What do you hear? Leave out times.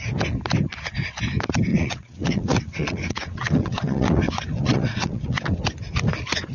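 Footsteps walking across grass and gravel, with the rubbing and knocking of a handheld phone on its microphone.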